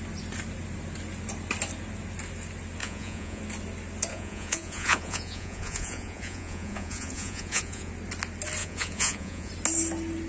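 Hand tools clinking and tapping on the metal of a small portable generator engine, irregular sharp clicks bunched around the middle and again near the end, over a steady low hum.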